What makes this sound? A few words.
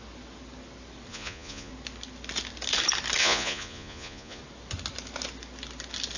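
card pack wrapper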